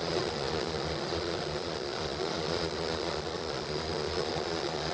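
Cabin noise inside a moving airport apron bus: a steady drone of engine and drivetrain with road rumble, and a faint steady high whine over it.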